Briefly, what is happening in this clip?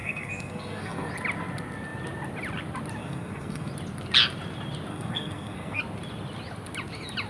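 A feeding flock of rose-ringed parakeets giving scattered short, harsh calls, with now and then a flutter of wings.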